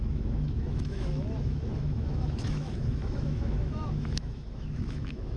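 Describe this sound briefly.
Fishing boat's engine running with a steady low drone, with wind buffeting the microphone.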